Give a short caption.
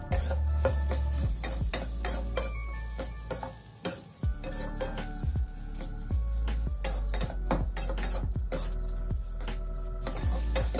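A spatula scraping and knocking against a wok while glutinous rice is stir-fried, the rice sizzling; the scrapes come quickly and irregularly.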